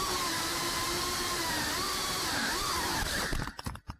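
Small FPV quadcopter's brushless motors whining, the pitch dipping and rising with the throttle. About three seconds in the sound breaks into choppy stutters and then cuts out.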